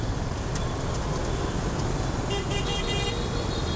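Busy motorbike and car traffic heard from a moving motorbike, a steady low rumble, with a vehicle horn beeping several quick times about two and a half seconds in.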